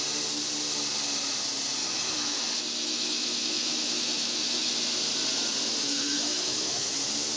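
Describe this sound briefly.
Home-built 2x72-inch belt grinder, driven by a 2 HP electric motor through step pulleys, running on a fast pulley step while a piece of steel is ground on the belt: a steady hiss of abrasive on metal over the hum of the motor and belt.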